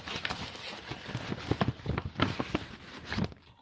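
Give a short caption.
Paper packaging rustling and crinkling while plastic DVD cases are handled, with many sharp clicks and knocks.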